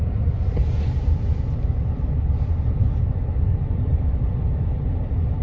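Diesel engine of a Mack MRU rear-loader garbage truck with a McNeilus body, running steadily at the curb. A brief hiss comes about a second in.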